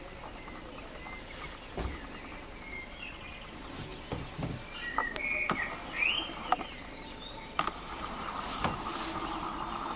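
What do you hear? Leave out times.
Small birds chirping: short, quick rising and falling calls scattered throughout, with a few sharp clicks in between.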